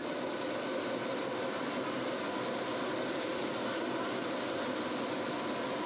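Bumper boat's small motor running steadily as the boat moves across the pool, a constant even drone with no change.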